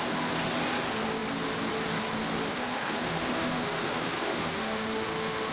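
Artificial waterfall pouring steadily into a pool, a constant rushing splash with faint steady tones underneath.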